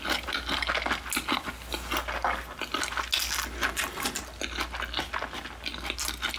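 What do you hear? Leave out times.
Close-up chewing of a grey mullet sashimi wrap made with leafy greens and sprouts.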